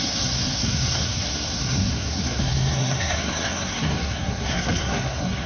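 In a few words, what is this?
truck engine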